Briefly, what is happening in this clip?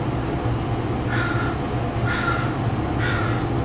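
A crow cawing outside, two series of three short caws.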